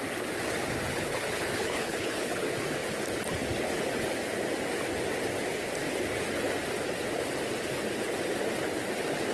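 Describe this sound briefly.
Fast-flowing river current rushing steadily.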